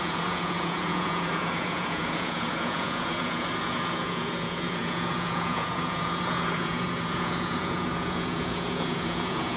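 Roborock robot vacuum running as it drives across the floor: a steady whir from its fan and motors, with a low hum and a faint higher whine.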